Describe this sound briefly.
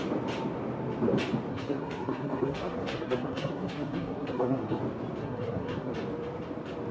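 Running sound heard inside a Fukuoka City Subway 1000N-series car at speed: a rapid, continuous run of wheel clicks over the track above a steady rumble of the running gear.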